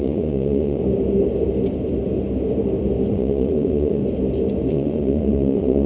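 Dash 8 Q400's Pratt & Whitney PW150A turboprop engines running, heard from inside the cabin: a steady drone of several pitched tones over a low rumble, growing slightly louder near the end.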